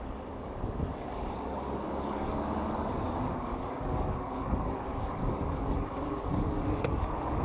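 Wind rushing over the microphone of a bicycle-mounted camera, mixed with tyre noise on asphalt as an e-bike rides along, under a faint steady hum.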